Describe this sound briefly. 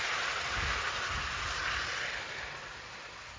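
00 gauge model train coaches rolling past on garden railway track, the wheels making a rapid rhythmic clatter.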